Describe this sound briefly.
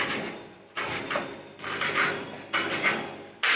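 Kitchen knife slicing a green chilli on a plastic chopping board.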